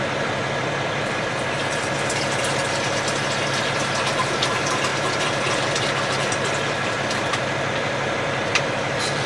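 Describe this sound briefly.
Semi truck's engine idling, a steady hum heard from inside the sleeper cab. A few small clicks and some light rustling come from items being handled.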